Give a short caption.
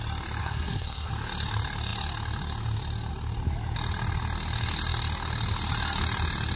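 Swaraj 855 tractor's diesel engine running steadily under load while driving a straw reaper through wheat stubble, with a steady high whine from the reaper over the low, even engine note.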